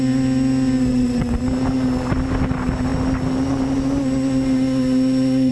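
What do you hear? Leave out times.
Drone's electric motors and propellers whining at one steady pitch, heard from the drone's own onboard camera.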